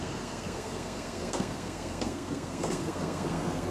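Inside a moving bus: a steady low drive hum under road and cabin noise, with three short sharp rattles from the body and fittings in the second half.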